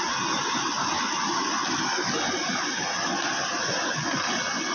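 Mountain stream running over rocks into a pool: a steady rush of water.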